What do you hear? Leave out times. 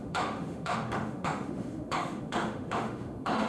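Chalk on a blackboard as equations are written.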